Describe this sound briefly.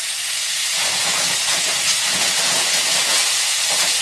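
Goat intestine pieces with onion-tomato masala sizzling in oil in a metal kadai, with a steel ladle stirring and scraping through them.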